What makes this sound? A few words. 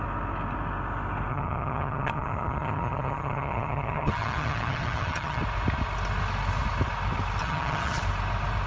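engine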